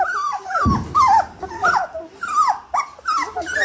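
Young Dalmatian puppies whining and squeaking, several short, high cries a second, each bending up and down in pitch, with more than one pup crying at once.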